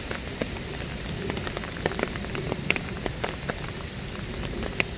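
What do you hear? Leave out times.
Steady rain falling on wet soil and leafy plants, with many individual drops ticking out sharply over the hiss.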